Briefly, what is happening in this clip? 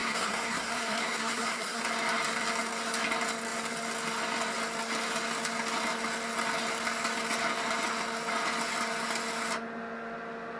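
Stick (arc) welding.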